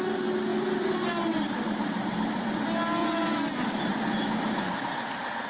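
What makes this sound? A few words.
train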